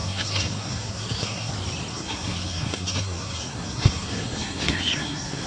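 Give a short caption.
Insects and birds chirping in short repeated calls.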